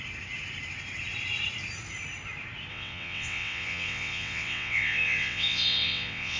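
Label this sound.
bird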